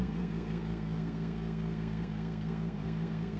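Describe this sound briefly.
Suzuki GSX-R1000 L9R inline-four engine idling steadily through a Yoshimura titanium exhaust, with an even, low exhaust note.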